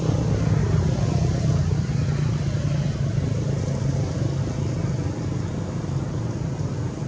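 Steady low hum of an engine running, with a short high squeak just before the end.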